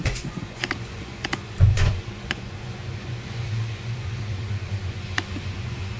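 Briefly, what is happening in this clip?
Scattered clicks of a computer mouse, irregular and about a dozen in all.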